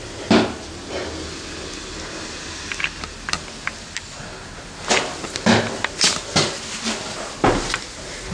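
Footsteps on a wooden spiral staircase: irregular thuds and knocks on the treads, thickest in the second half, with a few light clicks about halfway through.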